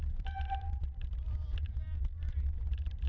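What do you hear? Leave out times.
Steady, loud low rumble of wind and riding vibration on an action camera's microphone while mountain biking down a snowy trail, with short high squeals coming and going.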